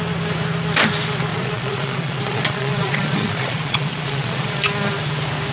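A bee buzzing steadily close by, with one sharp click about half a second in and a few lighter ticks.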